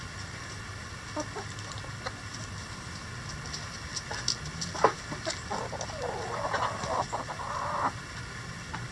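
Backyard chickens clucking, with scattered short calls and a livelier run of clucking a few seconds past the middle. A single sharp click stands out about four and a half seconds in.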